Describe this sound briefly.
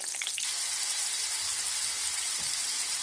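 Sliced onions frying in oil in a stainless steel pan, a steady sizzle.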